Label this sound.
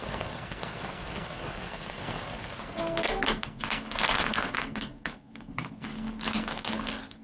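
plastic packaging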